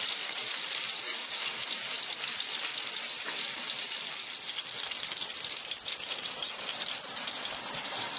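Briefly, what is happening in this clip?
Breaded pork cutlets frying in hot oil in a pan, with a steady sizzle.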